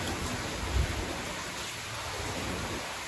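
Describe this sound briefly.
Steady rain falling.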